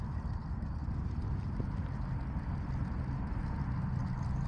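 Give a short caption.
Steady wind rushing and buffeting against the microphone, a low rough rumble with a fainter hiss over it.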